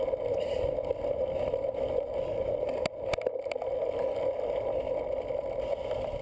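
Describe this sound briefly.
A bicycle ridden hard over rough ground, heard through a camera riding on the bike: steady wind rush and rolling tyre noise, with scattered knocks and rattles from bumps.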